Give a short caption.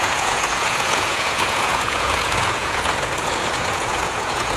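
A 1950s Hornby Dublo Duchess of Montrose 00 gauge model locomotive running with a long train of 14 coaches: a steady rolling clatter of small wheels on the track.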